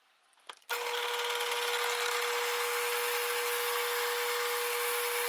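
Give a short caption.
A bench drill press runs with a steady motor hum as it bores into a purpleheart hardwood block.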